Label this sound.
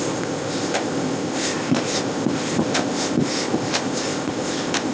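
taps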